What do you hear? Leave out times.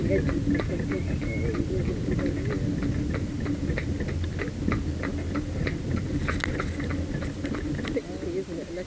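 A carriage horse's hooves clip-clopping on a tarmac lane in a steady rhythm over the low rumble of the carriage's wheels rolling on the road.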